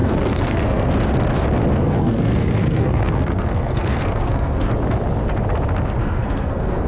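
Steady wind rushing over the microphone of a skydiver's head-mounted camera while flying under an open parachute canopy.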